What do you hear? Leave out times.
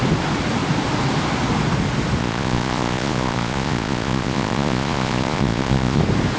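Heavy storm surf breaking over a harbour pier, with strong wind buffeting the microphone: a dense, continuous wash of water and wind with a few brief louder surges as waves hit.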